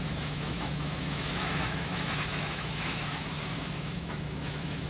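Hose spraying water onto a tall mesh dryer lint filter: a steady hiss. A steady low machinery drone runs underneath.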